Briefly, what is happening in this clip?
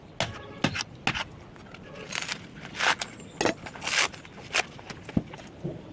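A bolo knife chopping into a dry coconut's fibrous husk in sharp, irregular strikes. In between, husk fibres are torn away by hand with a rough ripping rustle.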